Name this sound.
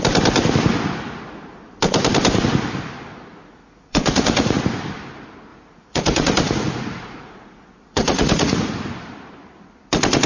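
machine gun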